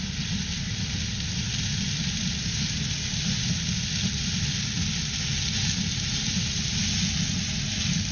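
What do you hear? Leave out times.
Versatile RT520 combine harvester running steadily as it harvests corn, a dense, even machinery noise.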